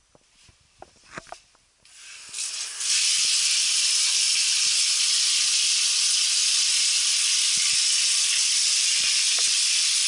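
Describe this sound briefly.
A few faint knocks.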